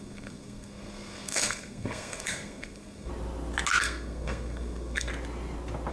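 Eggs being cracked on the rim of a stainless steel mixing bowl: a sharp tap about a second in, then a quick cluster of taps a little past halfway, with a few fainter knocks in between.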